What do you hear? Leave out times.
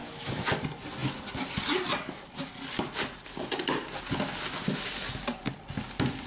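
Cardboard packaging being opened and handled on a table: a shipping box's flaps and a white product box's lid sliding, scraping and knocking, with paper rustling.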